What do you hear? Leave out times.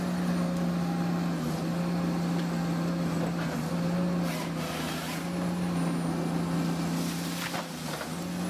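A Ponsse forest machine running under load.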